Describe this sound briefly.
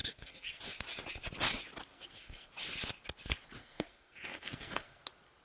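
Cloth rustling, mixed with light handling clicks and knocks, as a humeral veil is drawn over a priest's shoulders.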